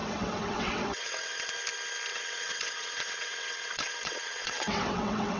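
Pneumatic staple gun firing three times in quick succession about three and a half seconds in, each a sharp snap, after a few faint handling clicks: the edge of the vinyl rear window being stapled down again.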